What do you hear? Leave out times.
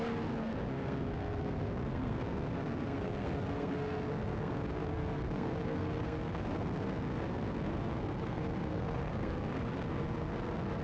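Benelli 600i inline-four engine with an Ixil aftermarket exhaust, heard from the rider's camera.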